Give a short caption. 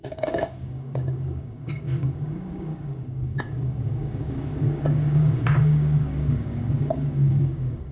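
Whole spice ingredients (shallots, garlic, ginger, turmeric, candlenuts and red chillies) being tipped from glass bowls into a tall plastic jar, with a series of clinks and knocks of glass and plastic.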